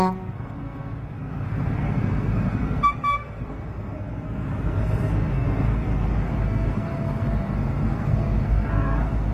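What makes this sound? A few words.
truck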